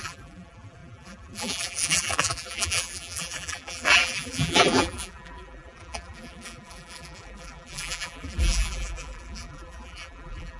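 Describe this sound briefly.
A small fixed-blade knife and its black stitched sheath being handled, with bursts of rustling and rubbing and three sharp clicks.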